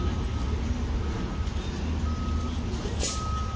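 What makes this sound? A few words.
fire engine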